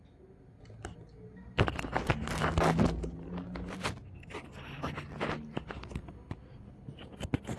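Irregular rustling and scraping with many small clicks, starting about one and a half seconds in, over a faint low hum.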